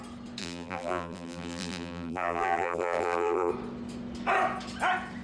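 Husky vocalizing in a string of short yelps and barks, with one longer wavering howl-like call lasting over a second about two seconds in.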